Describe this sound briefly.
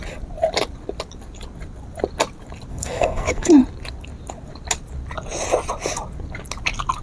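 Close-miked chewing of fried meatballs (bakso goreng) in spicy sauce: soft, irregular wet mouth clicks, smacks and light crunches.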